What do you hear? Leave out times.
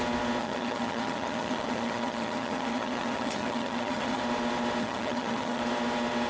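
Steady machine hum with several constant tones over an even hiss, unchanging throughout.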